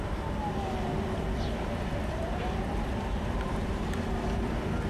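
Steady low background rumble with a faint motor-like whine that glides down and then back up in pitch. About four seconds in, a metal spoon clicks faintly a couple of times as it sets filling on a dough circle.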